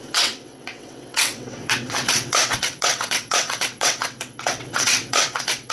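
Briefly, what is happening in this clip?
Multi-pump pneumatic BB gun being pumped.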